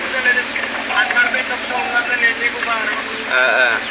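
Speech: a man's voice in conversation on a mobile phone held on speaker. A short, louder burst near the end stands out above the talk.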